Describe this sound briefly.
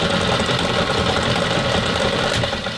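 Old Tauco / Delta DP220 bench drill running under its electric motor, not terribly smooth because the drive belt is basically totally wrecked.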